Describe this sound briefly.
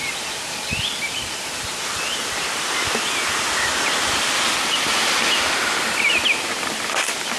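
Many small birds chirping and singing in a dawn chorus.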